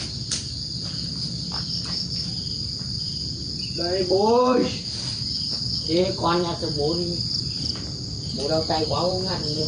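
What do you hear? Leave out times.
A steady, high insect trill, like crickets chirping, runs throughout.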